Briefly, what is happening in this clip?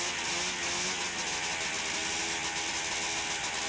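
Racing snowmobile engines revving loudly, the pitch climbing and falling.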